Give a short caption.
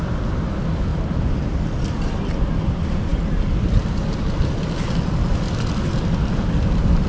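City street traffic on a wide boulevard, a steady rumble of passing cars with wind buffeting the microphone.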